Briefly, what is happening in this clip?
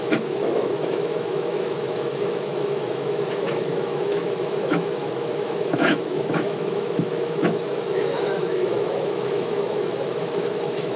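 A steady mechanical hum with scattered light clicks and knocks.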